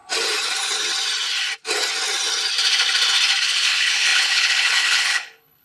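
A bowl gouge rough-cutting a spinning walnut bowl blank on a lathe, giving a steady shearing hiss of wood being cut. The hiss breaks off for an instant about two seconds in and stops sharply about five and a half seconds in.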